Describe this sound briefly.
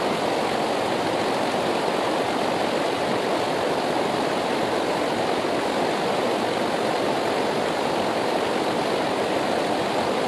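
Himalayan mountain river rushing steadily, a constant even noise of flowing water.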